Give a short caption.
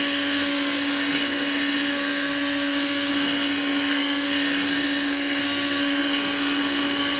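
CNC mill spindle running steadily with an 8 mm end mill taking a finishing cut, a constant machine hum over the cutting noise.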